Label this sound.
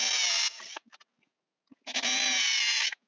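drill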